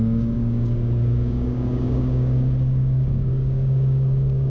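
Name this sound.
car engine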